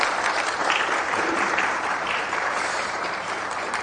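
Audience applauding, a steady patter of many hands clapping that eases slightly toward the end.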